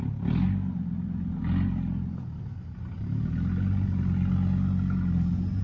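Off-road Jeep's engine driving over rough ground: two short bursts of throttle in the first two seconds, then a steady pull under load.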